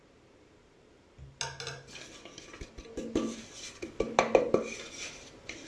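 Kitchen utensils clinking and scraping against dishes, starting about a second in with irregular sharp clinks, some ringing briefly.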